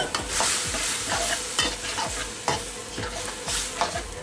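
Chicken pieces sizzling and frying in a wok over a gas burner, with a metal wok spatula stirring and scraping against the pan in repeated strokes about every half second.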